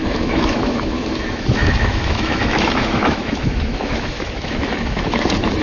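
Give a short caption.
Mountain bike descending a dirt trail: tyres rolling over the dirt and the bike rattling over bumps, with wind noise on the microphone. The noise swells and dips with the terrain, dropping briefly a few times.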